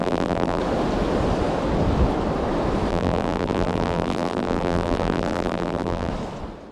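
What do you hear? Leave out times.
Fast, shallow river water rushing over stones in a riffle, a steady even rush.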